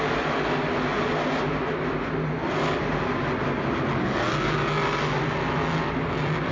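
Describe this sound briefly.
Monster truck's supercharged V8 engine running loud as the truck drives across the arena, its pitch rising and falling as it is throttled up and down.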